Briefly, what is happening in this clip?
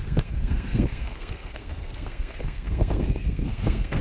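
Wind buffeting the microphone with a steady low rumble, over the clatter and repeated knocks of a mountain bike riding fast down a rough, rooty forest trail.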